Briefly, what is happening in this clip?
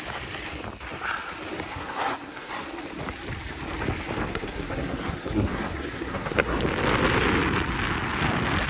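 Mountain bike riding down a dirt trail: wind buffeting the microphone over tyre rumble, with scattered small clicks and rattles.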